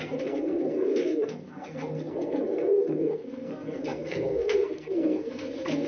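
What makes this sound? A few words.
pigeons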